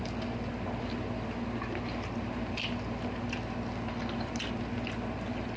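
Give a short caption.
Person chewing a mouthful of tomato, with scattered soft wet mouth clicks and smacks, over a steady low hum.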